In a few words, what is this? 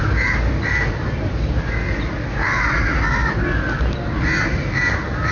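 crow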